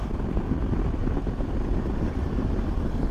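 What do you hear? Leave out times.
Wind buffeting the microphone over the steady drone of a Kawasaki Versys motorcycle being ridden at highway speed.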